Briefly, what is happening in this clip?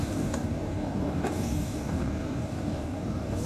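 Steady electrical hum with a held tone inside a standing Southeastern Class 395 Javelin electric multiple unit, with a few faint clicks.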